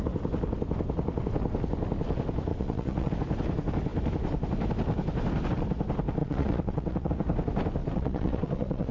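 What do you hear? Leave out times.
Bell UH-1 Huey helicopter in flight, heard from inside the cabin: the turbine and the two-bladed main rotor make a loud, steady noise, with wind buffeting the microphone.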